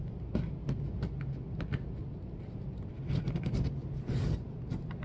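A sheet of paper being folded and creased by hand: faint, irregular crinkles and crackles.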